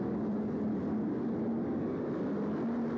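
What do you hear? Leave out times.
Several BriSCA F1 stock cars' V8 engines running together as a steady loud din, their pitch rising and falling as the cars go round.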